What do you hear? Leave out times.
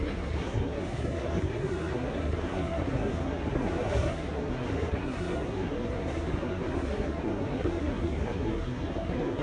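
Subway train running, heard from inside the passenger car.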